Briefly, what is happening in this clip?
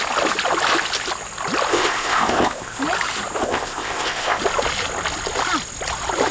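Feet wading through a shallow stream, with irregular sloshing and splashing steps that grow fainter as the walkers move away.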